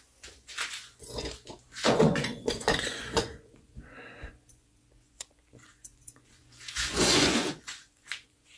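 Scattered knocks, clicks and scraping of hand tools and wood on a wooden workbench as a sharpening stone in its wooden holder is moved into place, with the loudest scrape about seven and a half seconds in.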